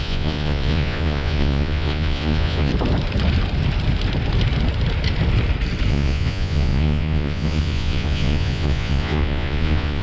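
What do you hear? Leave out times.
Wind buffeting the microphone of a camera in motion, with a dense low rumble and many small knocks, typical of riding a mountain bike over rough trail.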